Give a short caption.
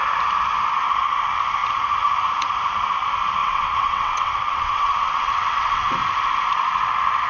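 Steady whine of a 1:15-scale RC Kubota U17 mini excavator's hydraulic pump as the machine drives up onto a truck's flatbed and moves its arm.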